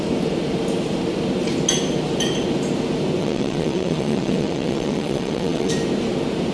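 Spoons and forks clinking against dinner plates a few times, short ringing ticks over a steady low hum.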